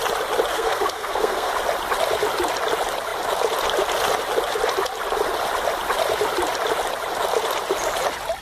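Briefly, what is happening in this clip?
Shallow stream trickling and rippling over stones, a steady, loud water sound.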